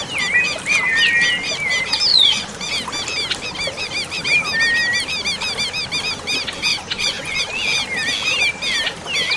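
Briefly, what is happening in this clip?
A chorus of wild birds calling: dense, rapid chirping runs throughout.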